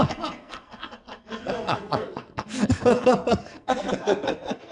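A man and a woman laughing together in short, broken bursts.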